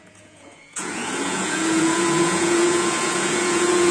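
An electric motor switches on about a second in and runs steadily, a loud whooshing noise with a steady hum in it, like a blender or fan.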